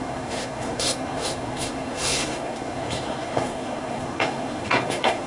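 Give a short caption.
Irregular sharp clicks and taps of a kitchen knife working against a wooden cutting board and the eel's backbone as a conger eel is filleted.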